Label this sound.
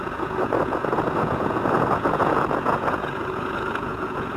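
aircraft engine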